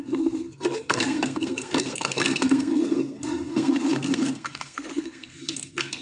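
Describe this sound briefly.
Tap water running into a metal cooking pot, with clinks and clatter from a pressure-cooker lid being handled.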